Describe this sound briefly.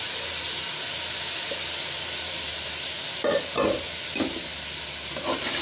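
Washed rice and masoor dal sizzling steadily as they hit hot oil in an aluminium pressure cooker: the water still on the grains is frying off.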